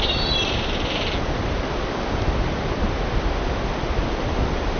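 Wind buffeting a GoPro's microphone over the steady wash of ocean surf, a dense low rumble throughout. Near the start a brief high-pitched squeal lasts about a second.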